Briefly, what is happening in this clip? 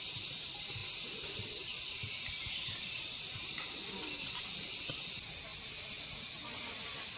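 Steady high-pitched chorus of insects such as crickets.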